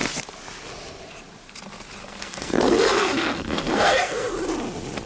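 Tent door zipper on a Big Agnes Copper Spur UL2 being unzipped in pulls with a rising zip. A short pull comes at the start, and a louder, longer one about two and a half seconds in.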